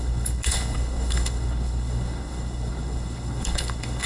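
A few isolated computer keyboard keystrokes, faint: one about half a second in, a couple around a second and a half, and a short run near the end, over a steady low hum.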